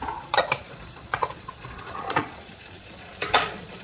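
Chopped onion and jarred garlic sizzling in butter in a frying pan while being stirred, with several sharp clicks and scrapes from the utensil against the pan.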